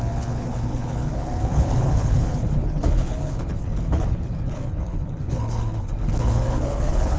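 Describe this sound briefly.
Mitsubishi rally car's engine, heard from inside the cabin, pulling hard and climbing in pitch, dropping back at each gear change and climbing again, over a heavy low rumble.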